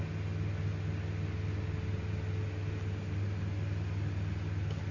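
Steady low electrical hum with an even faint hiss, like a small motor or fan running, and no distinct event.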